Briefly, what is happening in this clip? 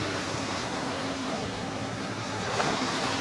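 Ocean surf.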